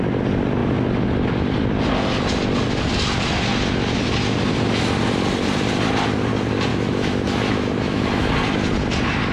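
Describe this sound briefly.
An engine runs steadily, a continuous low drone.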